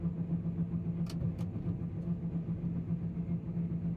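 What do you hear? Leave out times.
Combine harvester running while its unloading auger empties oats into a grain cart: a steady engine and auger hum.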